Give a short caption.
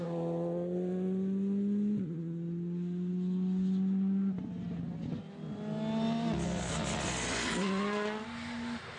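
Rally cars at full throttle in several passes. The engines rev hard, their pitch climbing and dropping again and again through gear changes and lifts.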